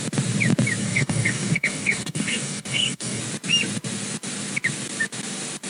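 Osprey giving short, high, falling whistled chirps, about three a second at first, then a few more spaced out. A brief low rustle comes about half a second in. The recording is faint and cuts out briefly many times.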